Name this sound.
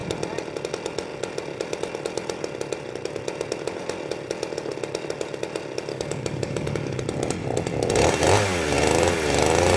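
chainsaw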